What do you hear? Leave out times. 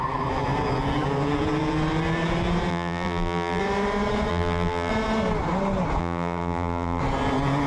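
Two-stroke racing kart engine heard onboard at racing speed.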